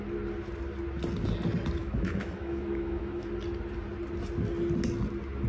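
Small metal and plastic Beyblade parts clicking and rattling as they are fitted together by hand, with one sharp click near the end. A low steady hum runs underneath.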